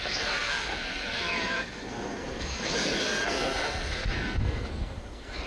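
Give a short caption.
Arrma Kraton 6S RC monster truck's brushless motor whining in repeated bursts of throttle.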